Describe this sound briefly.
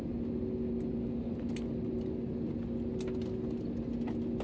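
Cabin noise of an Airbus A320-family jet airliner rolling out and taxiing after landing, heard by the window over the wing: a steady engine hum with two low tones.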